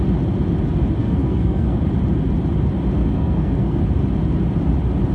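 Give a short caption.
Airliner cabin noise in flight: a steady, even low roar of the jet engines and airflow, heard from inside the cabin at a window seat.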